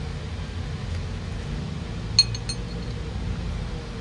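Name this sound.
utensil clink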